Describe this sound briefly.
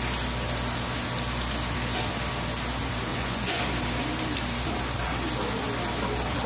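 Steady rush of running water.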